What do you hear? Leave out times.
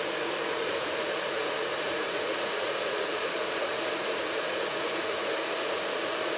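NutriBullet blender motor blending fruit and water.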